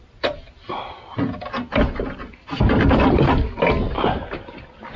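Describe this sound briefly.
Water sloshing around a small plastic duck boat as it is handled and pulled up onto a concrete ramp, with scattered knocks and scraping against the hull; the boat's motor is not running.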